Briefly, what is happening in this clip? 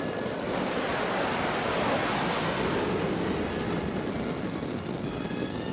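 Military jet aircraft flying over.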